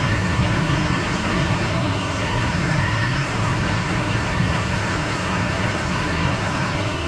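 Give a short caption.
Tow truck (wrecker) engine running steadily at idle, its speed shifting slightly a few times, with a high whine that comes and goes over it.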